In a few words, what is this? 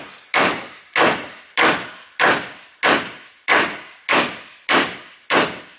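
hammering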